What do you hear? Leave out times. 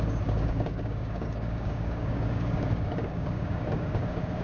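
Medium-size bus running along the road, heard from inside the cabin: a steady engine drone with road noise, the engine note shifting pitch several times as the speed changes.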